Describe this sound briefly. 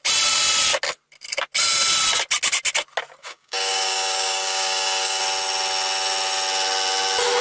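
Workshop power-tool sounds.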